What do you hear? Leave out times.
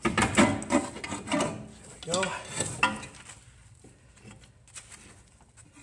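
Steel hand tools and suspension parts clinking and knocking as a nut is undone and the steering knuckle is worked free, ending with a quick run of about ten sharp metal-on-metal strikes.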